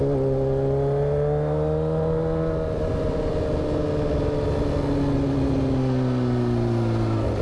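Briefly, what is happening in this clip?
Suzuki GSX-R1000's inline-four engine under way.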